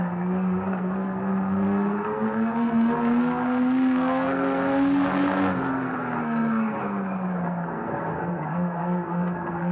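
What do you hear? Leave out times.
Banger racing car's engine heard from inside its cabin, revving up and falling back again and again as the driver accelerates and lifts.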